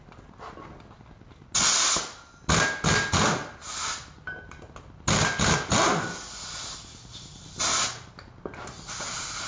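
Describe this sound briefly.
Pneumatic impact wrench firing in repeated short bursts as it hammers out the bolts holding a brake rotor to a wheel hub.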